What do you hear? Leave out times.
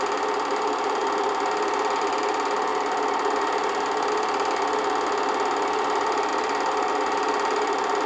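8mm film projector running: a steady mechanical whir that holds unchanged throughout.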